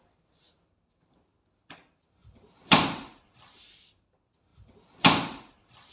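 Two sharp slaps, a little over two seconds apart, as lunging karate punches strike a hanging bundle of newspaper. Each slap is followed by a short rustle of paper, and a lighter tap comes about a second before the first.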